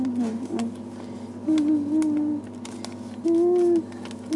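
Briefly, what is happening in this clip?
A person humming a tune in short held notes that step up and down in pitch, with light clicks and taps of handling in between.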